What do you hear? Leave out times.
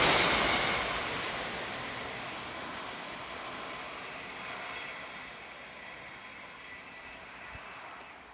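A fast train passing through the station without stopping.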